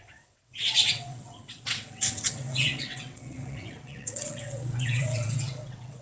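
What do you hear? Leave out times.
Birds chirping and calling in short, scattered bursts.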